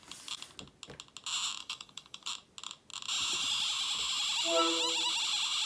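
TriField TF2 EMF meter's speaker crackling with irregular clicks as it picks up an iPhone's cellular radio bursts. About three seconds in it changes to a steady, dense high-pitched buzz as the phone's RF output rises with an incoming FaceTime call. A short held tone sounds near the end.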